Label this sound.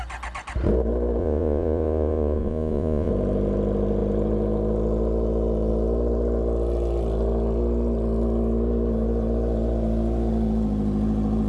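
motorcycle engine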